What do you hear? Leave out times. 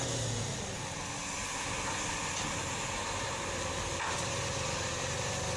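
Heavy diesel engines of an excavator and a dump truck running steadily on an earthworks site, with a few sharp knocks and clanks standing out.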